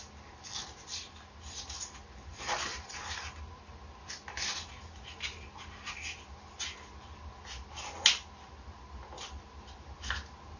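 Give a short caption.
Black origami paper being folded and creased by hand: irregular soft crinkles, rubs and light taps of the paper on the table, over a faint low hum.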